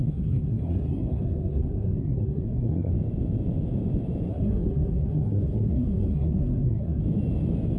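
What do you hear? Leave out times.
Wind noise from the airflow of paraglider flight buffeting a pole-mounted camera's microphone.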